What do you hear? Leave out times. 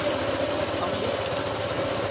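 Steady, high-pitched chorus of insects shrilling without a break.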